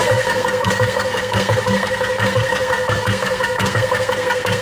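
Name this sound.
boat engine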